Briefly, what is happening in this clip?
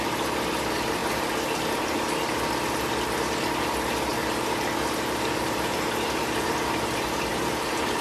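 Aquarium filter running: a steady trickle and splash of circulating water with a steady hum underneath.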